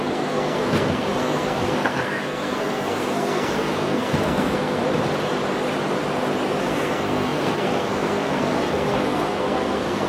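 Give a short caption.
Electric radio-controlled race cars running laps on an indoor track: a steady wash of motor and tyre noise over a constant hum, with a few sharp knocks.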